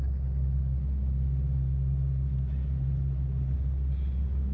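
A small motorboat's engine running steadily at low speed, a constant low hum.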